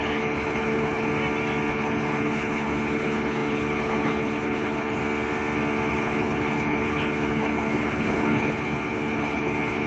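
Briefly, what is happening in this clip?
Yamaha 200 hp outboard motor running at a steady high speed, its pitch holding constant, with the rush of water from the wake behind it.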